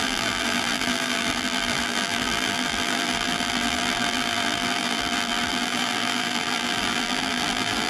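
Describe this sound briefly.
Food processor motor running at full speed, its blade chopping roasted peanuts into crumbs, with a steady whine over the grinding noise.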